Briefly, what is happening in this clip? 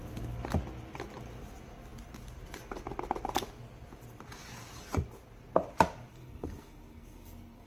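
Cardboard phone packaging being handled and unpacked by hand.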